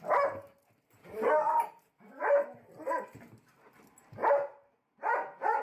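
A large shepherd-type dog barking repeatedly, about six barks spaced roughly a second apart.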